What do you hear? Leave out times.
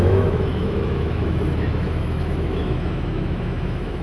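Street traffic with a car passing close.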